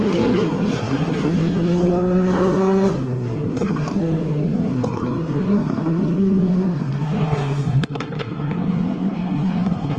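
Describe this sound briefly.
Subaru Impreza's flat-four boxer engine driven hard, its pitch climbing under acceleration and dropping off on each lift or gear change, over and over as the car is thrown through a twisty course.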